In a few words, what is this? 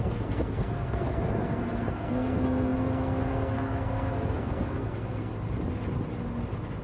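car engine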